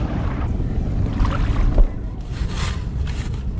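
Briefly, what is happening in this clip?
Wind rumbling on the microphone over small waves washing on the shore.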